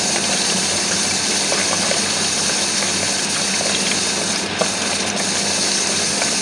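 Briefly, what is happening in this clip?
Front-loading washing machine taking in water through its inlet valve with the drum at rest.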